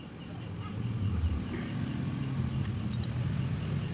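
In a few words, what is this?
metal laminations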